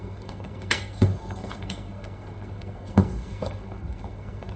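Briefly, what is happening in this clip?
Steel ladle stirring hot milk in a stainless steel pot, clinking against the pot's side now and then: about eight scattered taps over a low steady hum. The milk is curdling with lemon juice into paneer.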